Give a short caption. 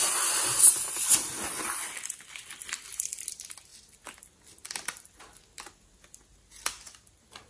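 Crinkling and crackling handling noise of sequins on slime: loose sequins shaken and scattered, and fingers pressing and poking into the sequin-covered slime.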